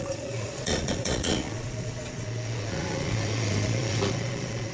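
A wooden spoon knocked four times in quick succession against the rim of a pot of melting ghee, then a steady low hum.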